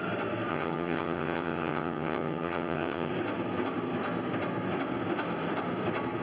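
Powwow drum group playing a steady beat on a large shared drum and singing, loud and dense.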